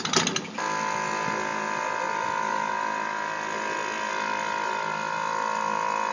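Small outboard motor being pull-started: the recoil starter cord rattles and clicks for under a second. The motor then catches and runs at a steady pitch.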